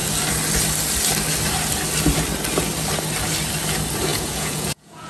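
Tomatoes, onions and masala sizzling in a pot while a spatula stirs and scrapes through them, with small clicks of the spatula. The sound cuts off abruptly near the end.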